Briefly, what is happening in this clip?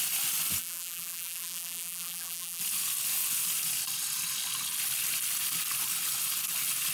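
Water running from an Oras single-lever basin mixer tap into a ceramic washbasin.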